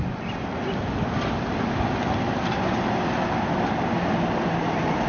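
High-deck coach bus driving and turning on a road: steady engine and road noise.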